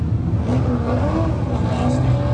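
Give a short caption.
A race car's engine running at idle, a steady low rumble heard from inside the roll-caged cockpit, with a man talking over it.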